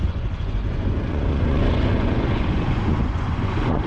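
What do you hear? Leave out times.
Honda Super Cub C125's single-cylinder four-stroke engine and exhaust running while riding, its note rising and falling with the throttle, with wind rushing over the microphone.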